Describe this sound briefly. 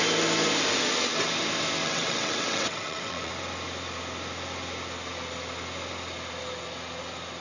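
A Nissan Frontier pickup's engine starts up and idles steadily.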